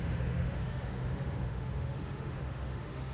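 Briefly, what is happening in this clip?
City street traffic.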